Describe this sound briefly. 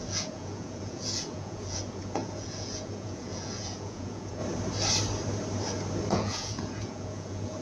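Hands mixing and squeezing crumbly pastillas mixture in a plastic basin: soft, irregular rubbing and scraping.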